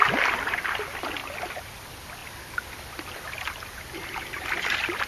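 Water splashing and sloshing at the bank's edge as a large hooked carp thrashes while being landed, in two spells: through the first second and again about five seconds in.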